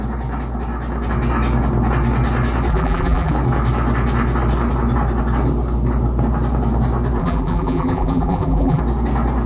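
A coin scraping the rub-off coating from a paper scratch-off lottery ticket, uncovering the winning numbers. It is a steady, rapid scratching that grows louder about a second in.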